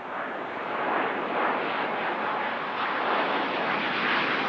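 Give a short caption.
Large military aircraft's engines: a low rumble.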